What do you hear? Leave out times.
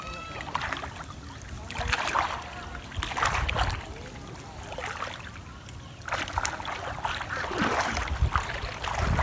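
Shallow water splashing and sloshing in irregular surges as a person wades through it, hauling a fishing net up out of the water.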